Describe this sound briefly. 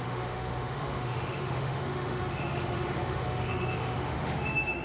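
Metra diesel commuter train moving along the tracks, its locomotive engine giving a steady low drone.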